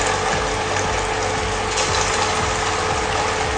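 Hot oil sizzling and bubbling in a wok as cornflour-coated chicken pieces are dropped in to deep-fry, with a sharper crackle as a piece goes in just after the start and again near the end.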